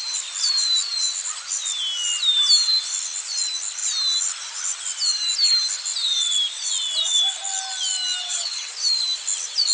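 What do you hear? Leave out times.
Outdoor nature ambience: a steady, high, pulsing insect trill like crickets, with small birds giving short falling chirps over and over, often two or three in quick succession.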